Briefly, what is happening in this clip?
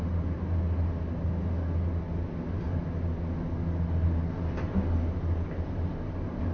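Schindler 3300 MRL traction elevator travelling, heard from inside the cab.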